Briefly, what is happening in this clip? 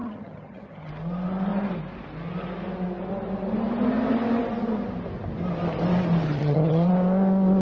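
Lancia Delta S4's turbocharged and supercharged four-cylinder rally engine at full throttle, the pitch climbing and dropping again and again as it is driven hard through the gears.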